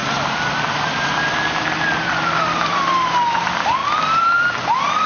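Ambulance siren in a slow rising-and-falling wail, switching about three seconds in to short rising whoops about once a second. A vehicle engine's steady hum runs underneath until the switch.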